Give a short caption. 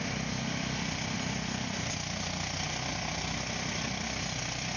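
Engine-driven rice thresher running steadily under load as rice sheaves are fed into its drum, a loud continuous machine noise with a low pulsing.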